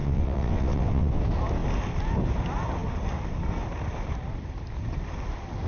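Wind rumbling on an action camera's microphone while riding over snow, easing off as the rider slows.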